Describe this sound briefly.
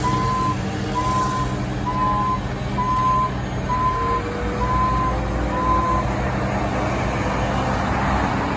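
Cat compact wheel loader's diesel engine running steadily.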